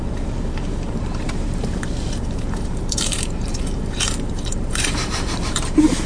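Crunchy bite of fried chicharrón de pollo being chewed close up: a few crisp crunches starting about halfway in, over a low steady hum.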